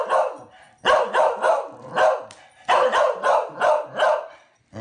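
A dog barking in quick bursts of two to four sharp barks, about fifteen in all, at a sheet of bubble wrap held up in front of it. A steady drawn-out voice-like sound starts just at the end.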